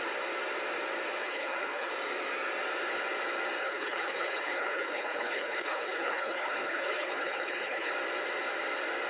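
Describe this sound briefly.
CB radio receiving an open AM channel (27.285 MHz, channel 28): a steady, loud hiss of static with a few faint steady whistle tones running through it.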